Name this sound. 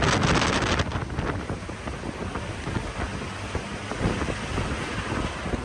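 wind noise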